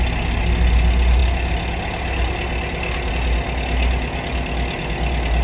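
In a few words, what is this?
aircraft engine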